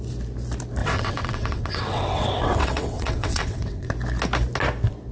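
A trading card being slid into a rigid plastic top loader by hand: light plastic scraping and rustling with scattered clicks, the sharpest about four and a half seconds in.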